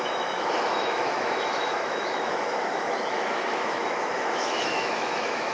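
Embraer regional jet's turbofan engines heard from a distance as a steady rushing noise with a faint whine.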